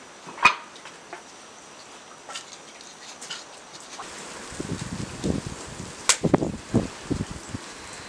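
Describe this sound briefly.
Scattered sharp knocks and clatters.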